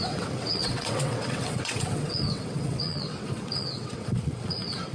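A small bird chirping over and over, short high falling chirps about every half second. Two sharp plastic clicks come between one and two seconds in, and a dull knock near the end, from a foam-dart blaster being handled.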